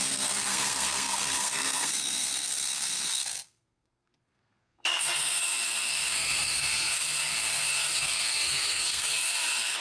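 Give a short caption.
Angle grinder cutting the steel studs of a Porsche 944 upper shock mount held in a vise, in several long runs, its pitch falling each time it winds down.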